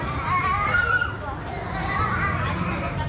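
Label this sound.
child voice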